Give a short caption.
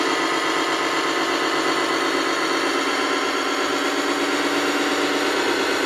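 Radio-controlled model Liebherr LTM 1055 mobile crane running steadily as it drives, an engine-like drone mixed with drive noise, thin and without deep bass.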